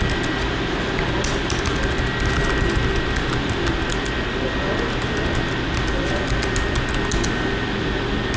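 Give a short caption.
Typing on a computer keyboard: quick, irregular key clicks over a steady low background hum.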